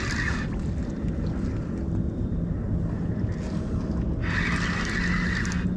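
Steady low rumble of a small boat on the water, broken twice by a short burst of whirring hiss, each about a second and a half long, one at the start and one near the end, with a click just after the first begins.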